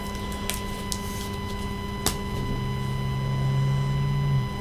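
Steady low electrical hum in a small room. A single faint click comes a little over two seconds in, and a low steady tone sounds from about halfway to near the end.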